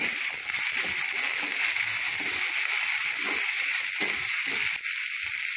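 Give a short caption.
Green peas, onion, tomato and green chilli sizzling steadily in oil in a non-stick kadhai while a spatula stirs them.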